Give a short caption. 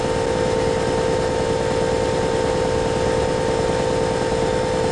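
An electric motor, as in a workshop power tool, running at a steady speed with an even whine over a hiss of noise.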